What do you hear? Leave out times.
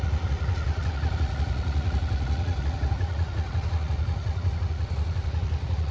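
Suzuki V-Strom 650's V-twin engine idling steadily.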